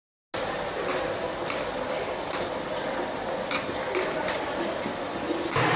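Sliced onions being tipped from a steel tray into a large aluminium pot and worked in with a long ladle: a steady hiss with scattered sharp clicks and taps of metal on the pot. It starts after a brief silence and grows louder and busier near the end.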